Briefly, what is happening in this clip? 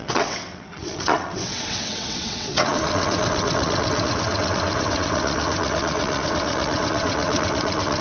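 Computer-controlled automatic sewing machine stitching quilting seams through a leather jacket panel and its padding.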